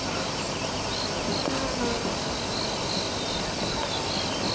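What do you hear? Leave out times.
Insects chirping faintly in a steady pulsing rhythm, with a few faint falling whistles and occasional sharp clicks.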